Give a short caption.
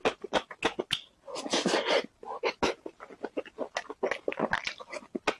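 Close-miked wet chewing and lip smacking on a mouthful of rice: rapid clicks with a few longer, louder noisy bursts of slurping and breathing through the mouth.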